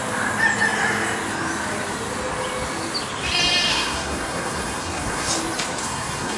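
Rural morning ambience of chickens and other birds calling, fading in at the start, with scattered short calls and one brief, louder call about three and a half seconds in.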